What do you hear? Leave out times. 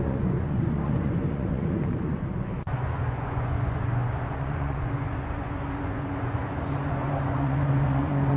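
Jet aircraft engines running with a steady rumble.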